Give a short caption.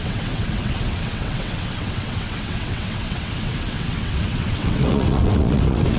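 Steady rushing water noise, with two long low rumbles rising over it.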